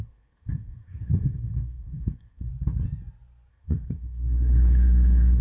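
Miller & Kreisel MX-125 subwoofer amplifier humming through a small test speaker: a low buzzy hum that surges in several short bursts, then swells into a loud steady hum for about two seconds near the end. It should make no hum at all; the repairer suspects a bad filter capacitor and dirty crossover-frequency and bass-level pots.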